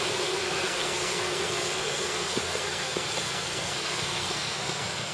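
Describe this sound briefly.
2011 Hyundai Sonata's engine idling steadily, heard at close range from beside the front of the car.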